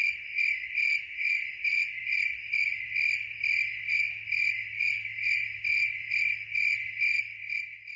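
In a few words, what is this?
cricket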